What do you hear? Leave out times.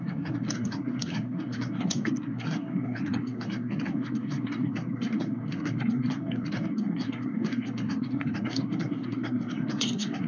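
Steady low hum with scattered light metallic clicks and taps at irregular times, a few of them louder, as small tools and brass clock-movement parts are handled while a stiff coil spring is worked into place.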